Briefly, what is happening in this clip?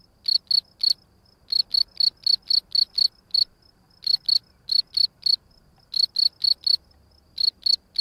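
European field crickets (Gryllus campestris) chirping.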